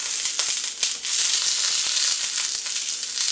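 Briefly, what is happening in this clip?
Eggplant slices sizzling steadily in hot oil in a frying pan.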